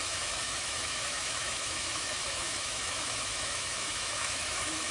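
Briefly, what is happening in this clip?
Pieces of floured chuck steak deep-frying in a pot of hot oil: a steady, even sizzle.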